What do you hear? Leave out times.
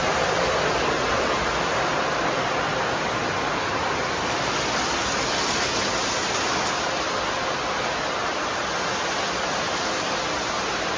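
Tunnel car wash running: a steady rush of water spray and spinning cloth brushes, with a faint steady hum underneath.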